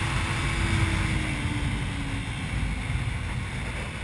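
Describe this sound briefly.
Motorcycle engine running at speed, heard through heavy wind rush on an onboard camera microphone.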